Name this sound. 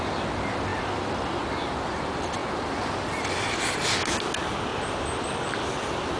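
outdoor ambience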